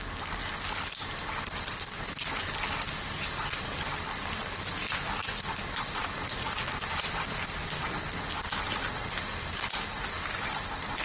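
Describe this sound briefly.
Latex gloves being handled: faint rubbing with a few sharp, irregular clicks of the rubber.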